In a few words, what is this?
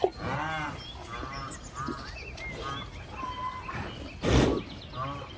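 bear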